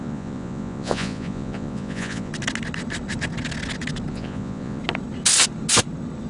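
Ink tools scratching and tapping on paper in a quick run of clicks, then two short, loud hissing bursts near the end, over a steady low hum.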